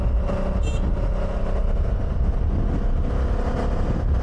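Motorcycle engine running at a steady cruising speed, its pitch holding level, under heavy wind rumble on the helmet microphone.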